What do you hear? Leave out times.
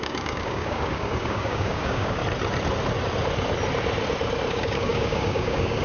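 Antique farm tractor engines running as a line of vintage tractors drives past, one after another, including a two-cylinder John Deere.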